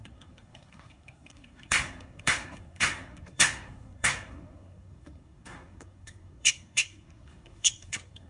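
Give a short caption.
Baby monkey giving short, sharp, high squeaks in scattered bursts.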